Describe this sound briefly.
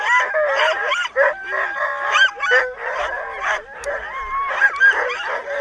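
A team of harnessed sled dogs barking in a rapid string.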